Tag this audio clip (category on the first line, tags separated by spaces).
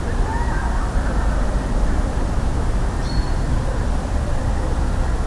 Soundscapes > Nature
soundscape raspberry-pi alice-holt-forest modified-soundscape sound-installation weather-data field-recording nature artistic-intervention natural-soundscape Dendrophone data-to-sound phenological-recording